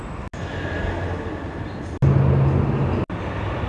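Trucks' engines running as they drive by on a street, heard in short clips spliced together that cut off abruptly three times. A delivery van is heard first and a garbage truck near the end. The loudest clip, about two seconds in, is a heavy low engine hum.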